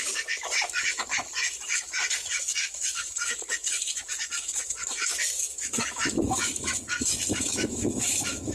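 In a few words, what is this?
duck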